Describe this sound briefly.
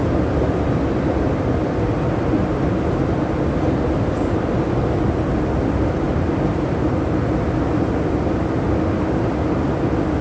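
Long, deep metro escalator running: a steady, unbroken mechanical drone and rumble.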